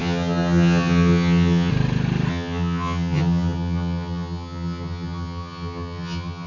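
A motor vehicle's engine passing close by, growing louder then fading away.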